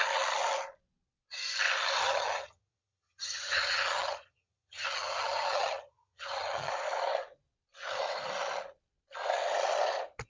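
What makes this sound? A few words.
milking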